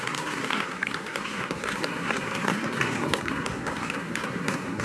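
An audience applauding, with many hands clapping steadily.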